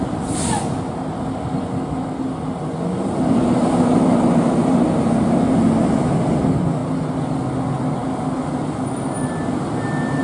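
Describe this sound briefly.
Pierce fire engine's diesel engine running and pulling away.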